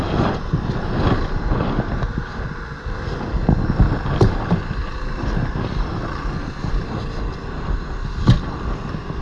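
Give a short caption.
Wind rumbling over a head-mounted camera microphone high in a tree, with scattered clicks, knocks and rustles as the climber handles the rope and metal rigging hardware (pulley and carabiners) and brushes through branches.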